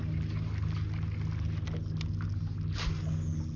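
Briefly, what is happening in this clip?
Bass boat motor running at a steady low hum.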